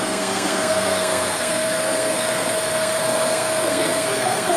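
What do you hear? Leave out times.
Upright vacuum cleaner running with a steady motor whine over a constant rush of airflow.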